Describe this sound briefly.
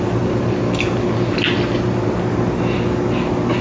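A person chewing a mouthful of dragon fruit: a few soft, wet mouth clicks and smacks.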